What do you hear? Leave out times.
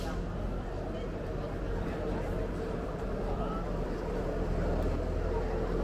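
Busy pedestrian street ambience.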